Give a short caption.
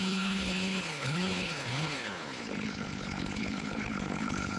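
Large two-stroke chainsaw cutting through the trunk of a big poplar.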